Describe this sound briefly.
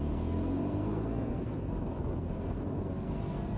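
125cc motorcycle engine idling steadily while stopped.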